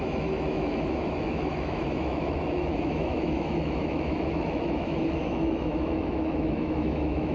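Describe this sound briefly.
Prague Metro Line A train running through the tunnel between stations: a steady rumble of wheels on rail, with a hum that slowly drops in pitch.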